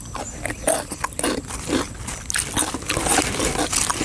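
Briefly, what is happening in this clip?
Close-miked chewing of spicy pounded chicken feet.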